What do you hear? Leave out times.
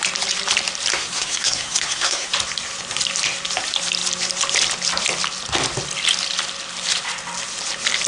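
Hands kneading and pressing wet felt in a basin of soapy water.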